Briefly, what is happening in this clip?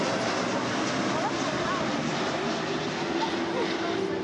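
An airplane passing low overhead.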